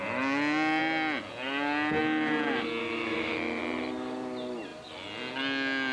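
Three long, drawn-out animal calls, each rising and then falling in pitch, the last one near the end.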